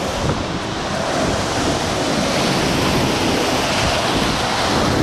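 Steady, loud rush of water with wind buffeting the microphone. Near the end comes a short call that rises and then falls in pitch.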